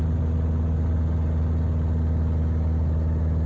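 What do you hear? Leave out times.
Steady, loud drone of a small propeller aircraft's engine heard from inside the cabin.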